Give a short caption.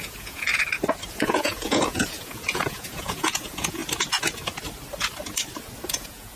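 Hands handling small metal parts of a 3D printer: scattered light clicks, taps and jingles.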